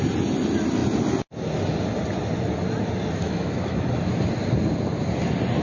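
Steady airport-apron noise beside parked airliners, a dense low rumble of aircraft engines mixed with wind on the microphone. It cuts off abruptly about a second in and resumes at once, with a faint high whine running through the later part.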